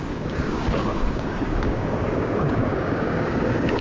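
Steady rush of moving water with wind noise on the microphone.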